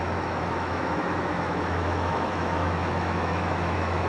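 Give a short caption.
Joso Line diesel railcar pulling out of a station.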